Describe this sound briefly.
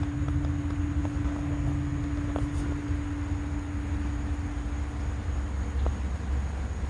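Outdoor background.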